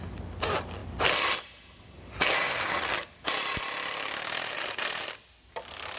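Cordless impact wrench with a 3/4 inch socket running in several bursts of a second or two with short pauses, driving nylon lock nuts down on half-inch bolts to snug them up.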